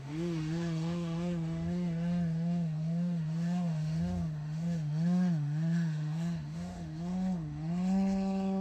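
Dualsky GA8000 electric motor and 28-inch Xoar propeller of a 110-inch Extreme Flight Yak 54 hovering nose-up, the propeller hum wavering up and down in pitch with the throttle. Near the end the pitch rises and holds steady as power comes up.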